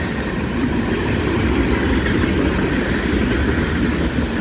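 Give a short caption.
Union Pacific mixed freight train's cars rolling steadily past: a continuous rumble and clatter of steel wheels on the rails.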